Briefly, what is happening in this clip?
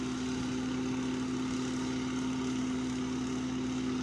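Small engine-driven machine running steadily at one even pitch.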